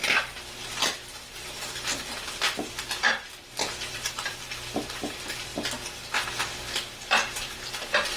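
Cubed pancetta sizzling steadily in a sauté pan, with scattered sharp clicks of metal tongs against a plate and a stainless steel bowl as sea scallops are moved into seasoned flour.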